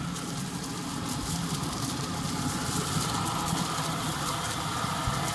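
OSET 16 electric trials bike's motor whining faintly, its pitch rising and falling a little with speed as it rides across the grass, over a steady crackling noise.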